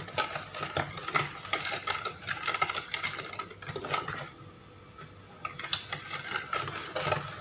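Wire balloon whisk beating pancake batter in a stainless steel bowl: quick, rapid clicking and scraping strokes against the metal. The whisking pauses for a moment about four and a half seconds in, then starts again.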